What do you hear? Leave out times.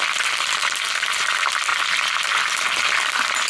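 Curry leaves and dried red chillies sizzling and crackling in very hot sesame oil in an iron kadai, the stove already switched off, with a steady spatter of tiny pops. A faint low hum joins in later.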